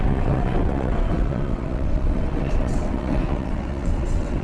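Vienna U-Bahn U1 metro train pulling into an underground station, a loud continuous rumble of wheels on rails with a faint whine, and two short hisses near the end.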